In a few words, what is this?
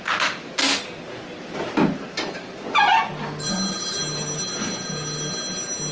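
cordless drill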